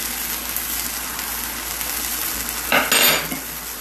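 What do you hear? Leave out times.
A butter, hot sauce and honey sauce sizzling steadily in a skillet over low heat.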